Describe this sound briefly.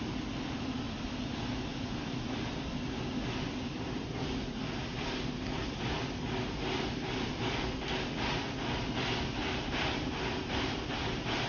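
A 1973 Crown Metal Products narrow-gauge, propane-fired 4-4-0 steam locomotive chuffing as it pulls away.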